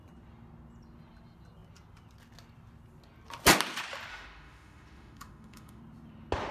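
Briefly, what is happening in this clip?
Gunshots at a shooting range.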